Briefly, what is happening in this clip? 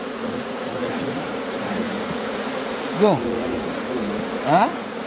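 Honeybees buzzing steadily over an opened top-bar hive full of honeycomb.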